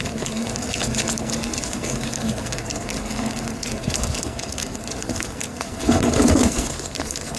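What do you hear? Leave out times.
Feral pigeons cooing now and then while pecking seed from an open hand, with a steady patter of small pecking clicks.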